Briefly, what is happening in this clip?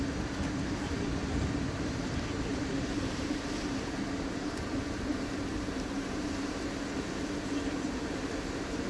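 Steady engine drone of a vessel running at sea, a constant low hum under a rushing noise.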